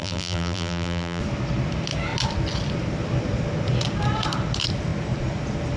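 A fillet knife scraping and clicking along a lingcod's backbone and ribs as the fillet is cut away, in scattered short sharp clicks. The ticking of the blade on bone is the sign that the knife is following the bones as it should.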